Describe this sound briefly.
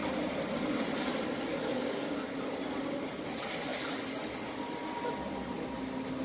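Claas combine harvester running, played from a promotional film over loudspeakers: a steady mechanical rumble and rattle.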